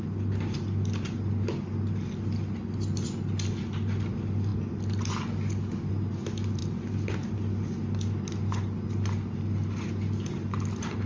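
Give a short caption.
Close-up chewing and crunching of crispy fried chicken, with many scattered crunchy bites, over a steady low hum that pulses evenly.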